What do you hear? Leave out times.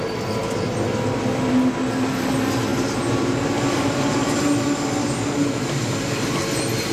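Odakyu 1000-series electric commuter train passing close by over a level crossing, with steady wheel-on-rail rumble and clatter.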